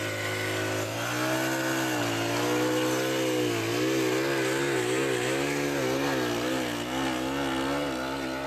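Small Honda motorcycle engine running under load. Its pitch climbs about a second in, then wavers up and down quickly as the revs rise and fall over a rough, muddy track. It drops and fades near the end.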